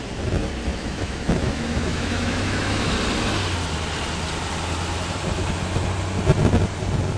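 Trucks on the street: a swell of engine and road noise rising to a peak about two and a half seconds in and fading as a vehicle drives past, over a low steady engine hum, with wind rumbling on the microphone and a few thumps near the end.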